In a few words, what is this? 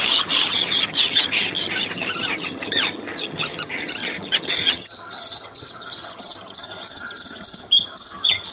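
songbird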